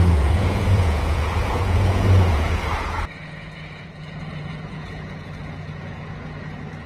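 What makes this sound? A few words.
diesel train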